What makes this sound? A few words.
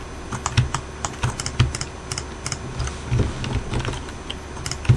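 computer keyboard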